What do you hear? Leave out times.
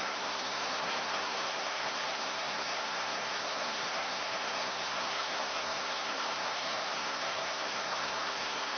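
Combine harvester running steadily: a loud, constant engine drone with a steady hum that does not change.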